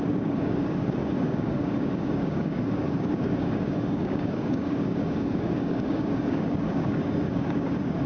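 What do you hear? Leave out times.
Boeing 757 jet engines running steadily at low power as the airliner lines up on the runway, heard inside the cabin as an even drone with a low hum and no spool-up.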